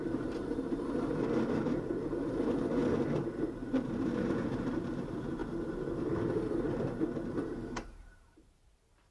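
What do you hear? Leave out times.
Benchtop drill press running with a steady motor hum.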